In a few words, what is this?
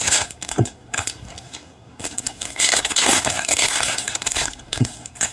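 card pack wrapper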